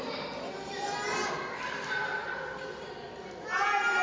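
A child speaking.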